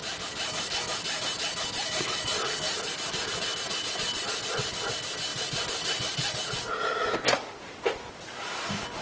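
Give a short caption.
Rusty steel rifle barrel being scrubbed by hand in fast, even back-and-forth strokes, lifting fresh rust.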